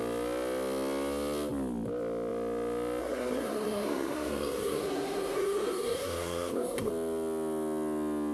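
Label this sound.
motorcycle engine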